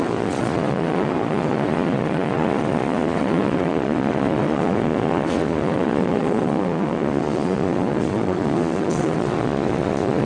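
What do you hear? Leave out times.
Steady, even background noise that does not change, with faint short scratches of a marker on a whiteboard now and then.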